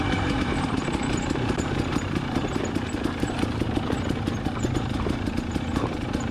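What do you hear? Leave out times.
Single-cylinder two-stroke engine of a 2018 Husqvarna TE250 enduro bike running under way on a trail.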